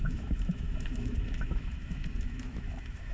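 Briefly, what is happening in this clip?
Muffled underwater noise through a camera's waterproof housing: a steady low rush of water moving past the camera as the diver swims, with scattered sharp clicks.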